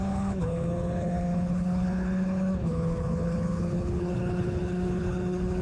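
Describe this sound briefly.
KTM EXC 125 two-stroke single with an HGS exhaust under hard riding.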